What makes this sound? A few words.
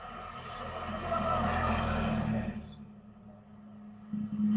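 bird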